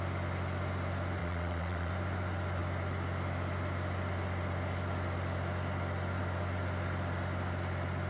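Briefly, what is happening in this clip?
Tractor engine running at a steady speed, a low even drone.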